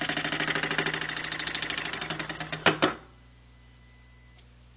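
Milling machine spindle turning a Criterion boring head, its single-point cutter boring out the port of a cast aluminium Saab intake manifold, with a steady rhythmic pulsing. About three seconds in come two sharp clacks, then the cutting stops and only a faint machine hum remains.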